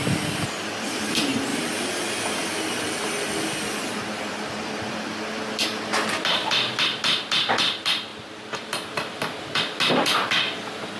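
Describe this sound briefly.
Hammering on wood.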